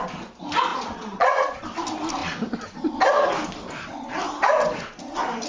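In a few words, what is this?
dog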